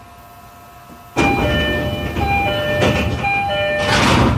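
Passenger doors of an E531-series electric train closing at a station stop: a repeating two-note door chime sounds over the rush of the doors sliding, ending in a loud thud as they shut, about four seconds in.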